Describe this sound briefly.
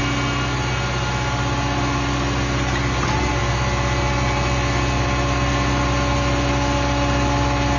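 Hydraulic power unit of a car crushing machine running with a steady hum.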